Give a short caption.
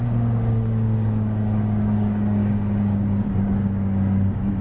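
Ford Focus ST's 2.5-litre turbocharged five-cylinder engine, heard from inside the cabin, accelerating through the gears.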